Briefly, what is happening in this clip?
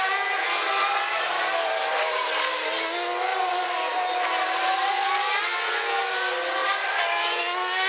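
Several 2010 Formula One cars with 2.4-litre V8 engines passing one after another, their high-pitched engine notes overlapping and rising and falling in pitch without a break.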